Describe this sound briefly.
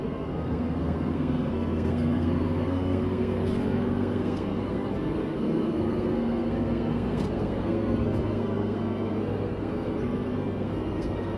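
Steady engine and tyre noise heard inside a moving car's cabin, a low drone that swells slightly now and then.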